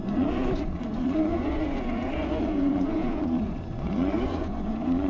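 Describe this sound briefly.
Traxxas TRX-4 scale crawler's electric motor and geared drivetrain whining close up, the pitch rising and falling with the throttle, with brief stops.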